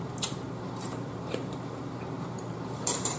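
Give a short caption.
A person chewing seafood close to the microphone, with a handful of short, sharp mouth clicks scattered over a quiet, steady room hum.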